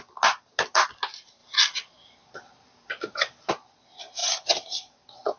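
Clear plastic disc case being handled: a string of sharp clicks and snaps as a disc is pressed onto its hub and the case is shut. About four seconds in comes a short scraping as the case slides into a cardboard slipcover.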